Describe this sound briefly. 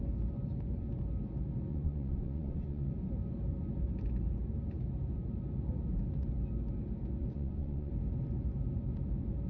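Airliner cabin noise while taxiing: the steady rumble of the aircraft rolling along the taxiway, with the engines' constant hum at taxi power.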